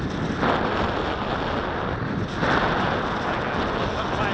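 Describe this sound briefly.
Wind buffeting the microphone.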